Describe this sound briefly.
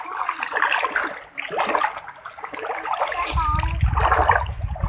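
Splashing and sloshing of shallow muddy pond water as a child wades and sweeps a dip net through it.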